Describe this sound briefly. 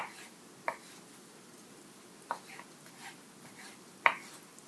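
A dozen or so light, sharp clicks and taps of kitchen work, coming at irregular intervals.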